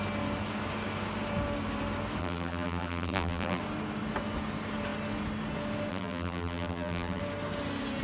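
CASE crawler excavator's diesel engine running steadily under load as the machine crawls up the steep side of a pit, with a steady whine over it and a few sharp knocks around the middle.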